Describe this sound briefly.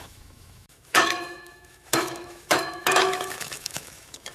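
Hatchet chopping kindling on a steel fire-pit grate.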